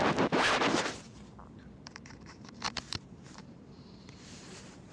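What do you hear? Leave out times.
Handling noise on the recording microphone.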